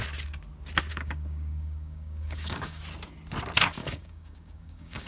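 Pages of a paperback textbook being turned and handled, a few short papery rustles and taps, over a steady low hum.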